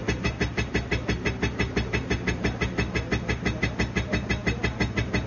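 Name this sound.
boat engine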